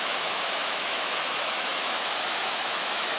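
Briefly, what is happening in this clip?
Low rocky waterfall cascading into a pool: a steady, unbroken rush of falling water.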